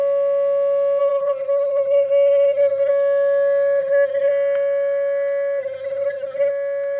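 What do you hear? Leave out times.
Steady test tone from a signal generator, received and played through the loudspeaker of a Zenith G725 tube radio: one unbroken mid-pitched hum-like note with overtones, loud and steady, with faint hiss and a few soft clicks of AM-band interference.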